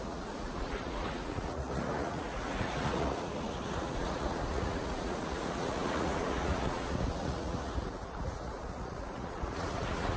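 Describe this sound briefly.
Choppy lake waves breaking and washing up on a sandy shore.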